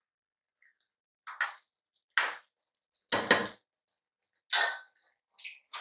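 Metal perforated ladle scraping and knocking against an aluminium pressure cooker while spreading rice level: four short strokes about a second apart, then a few fainter ones near the end.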